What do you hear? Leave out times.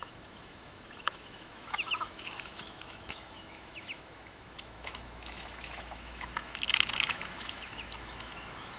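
Domestic hens calling and clucking.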